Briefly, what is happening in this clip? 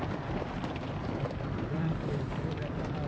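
Car driving in rain, heard from inside the cabin: steady engine and road noise with rain pattering on the car.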